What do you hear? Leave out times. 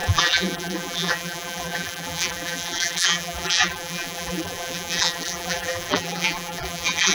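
Tarot cards being dealt one by one onto a wooden table: faint, scattered taps and slides of card on wood.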